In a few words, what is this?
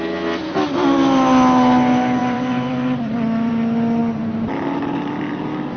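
race car engine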